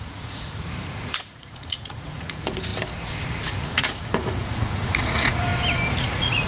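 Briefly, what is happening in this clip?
Compressed air hissing out of a pressurized plastic geothermal loop pipe as the leak-test pressure is let off.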